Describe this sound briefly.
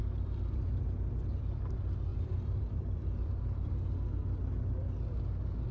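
Long-range sportfishing boat's diesel engines running steadily underway, a constant low drone with water rushing along the hull.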